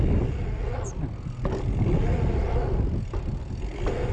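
Dirt jump bike rolling along an asphalt pump track: steady tyre rumble mixed with wind buffeting the camera microphone, and a few short knocks from the bike.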